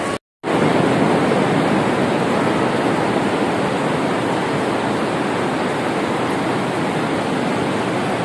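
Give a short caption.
Steady rushing hiss with no distinct events.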